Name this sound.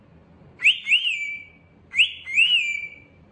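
cockatiel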